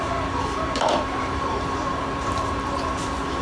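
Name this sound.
spoon stirring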